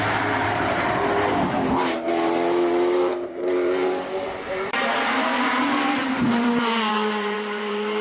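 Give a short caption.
Hillclimb rally cars passing one after another at full throttle, their engines revving hard and the pitch climbing and dropping with each gear change. The sound changes abruptly several times as one car gives way to the next.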